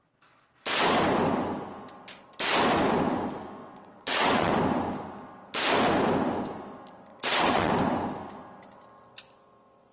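Five shots from a Smith & Wesson M&P15 AR pistol with a 7.5-inch barrel in 5.56/.223, fired slowly at a steady pace about a second and a half apart. Each shot is very loud and rings out in a long echoing tail, with light clinks between the shots.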